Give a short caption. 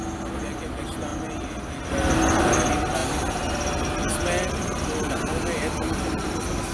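Loud noise of heavy vehicles running, with voices in the background.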